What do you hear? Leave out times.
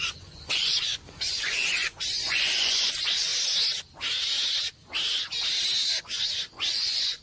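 Recorded mongoose (garangan) calls played as a hunting lure.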